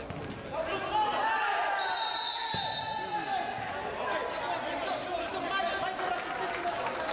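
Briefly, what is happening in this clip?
Futsal match in a sports hall: players' shouts and a ball being kicked and bouncing on the hard floor, with the hall's echo.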